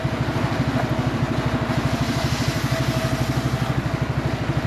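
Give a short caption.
Engine-driven homemade circular saw running steadily.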